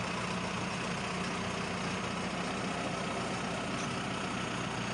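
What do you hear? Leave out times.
2010 John Deere 310J backhoe loader's four-cylinder diesel engine idling steadily.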